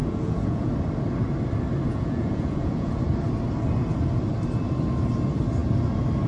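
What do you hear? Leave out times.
Steady cabin rumble of an Airbus A330-900neo in flight, with its Rolls-Royce Trent 7000 engines running.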